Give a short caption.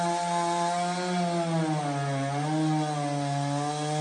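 Petrol chainsaw running at high speed while cutting a large log.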